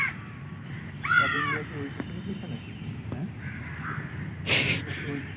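A bird cawing twice, two short harsh calls about a second and a half apart, then a brief rush of noise near the end.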